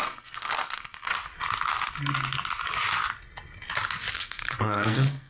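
Thin plastic snack packaging crinkling as it is handled, a long run of crackles with a brief pause near the end.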